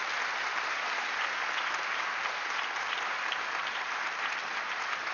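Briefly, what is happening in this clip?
Lecture audience applauding steadily, a dense sustained clapping.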